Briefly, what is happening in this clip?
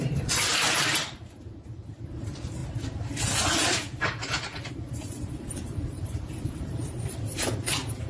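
Tarot cards being handled on a tabletop: light taps and slaps as cards are laid down.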